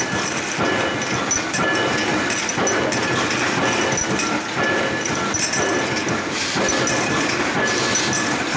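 Automatic trimming machine for aluminium aerosol cans running, a steady mechanical clatter with a regular stroke about once a second.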